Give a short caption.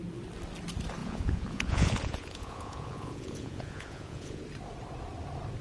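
Dry grass, sticks and wood chips rustling as they are handled and pushed into a metal camp cup.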